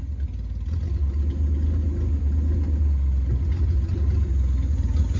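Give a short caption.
1960 Austin-Healey BT7's 2.9-litre straight-six idling, its throttle blipped by hand at the carburettor linkage.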